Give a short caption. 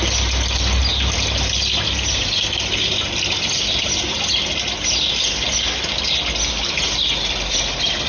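Water trickling and splashing as it circulates through a home hydroponic system's PVC growing channels, over the circulation pump's steady low hum.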